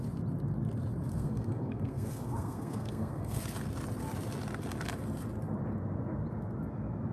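Steady low outdoor rumble, the background of a handheld recording outdoors, with a few faint rustles or scuffs about two and a half to five seconds in.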